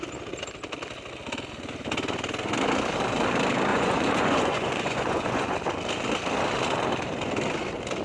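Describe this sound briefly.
Dirt bike engine heard from a helmet-mounted camera while riding, rising and falling with the throttle, mixed with wind noise on the microphone.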